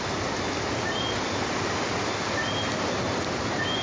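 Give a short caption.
Night chorus of small chirping creatures.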